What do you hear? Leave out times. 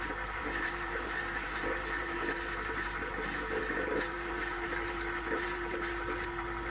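Old-brick cleaning machine running, its motor-driven wire cup brush and scrapers grinding hardened mortar off an old brick pressed against them. A steady motor hum runs under a rough, uneven scraping.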